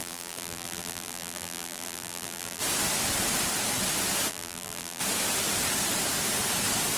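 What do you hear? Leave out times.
Steady, even rush of a tall single-drop waterfall heard at close range at its foot, a constant hiss of falling water with no breaks.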